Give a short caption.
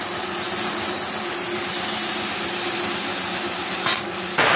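Plasma cutter torch.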